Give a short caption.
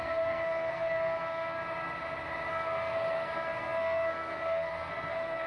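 Electric overhead crane running as it carries a slung stone block.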